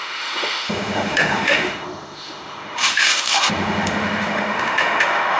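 Handling noises from a small aftermarket disc car horn being wired by hand: sharp metallic clicks, several close together about two and a half seconds in, over the rubbing of cotton work gloves.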